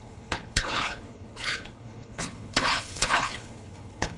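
A slotted metal spoon stirring thick ground-beef chili in a cast iron skillet: several irregular scraping strokes, some starting with a click of metal on the pan. A light sizzle of the cooking sauce runs underneath.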